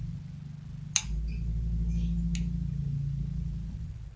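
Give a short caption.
Small precision screwdriver working the screws of a folding knife's metal handle.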